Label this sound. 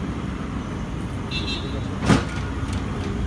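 background rumble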